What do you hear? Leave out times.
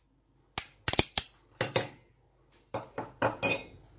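Kitchenware clinking and tapping against a stainless steel mixing bowl.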